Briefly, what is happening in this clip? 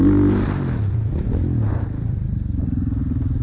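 Dirt bike engine heard from on board while the bike is ridden over a muddy track, the revs rising and falling with the throttle.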